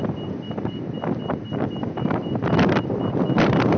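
Loud city street noise: traffic with wind buffeting the phone's microphone. A rapid, high-pitched beeping runs through it and stops a little before the end.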